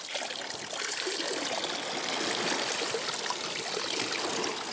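Water trickling and dribbling as it is poured out of a small plastic cup, a steady splashy hiss.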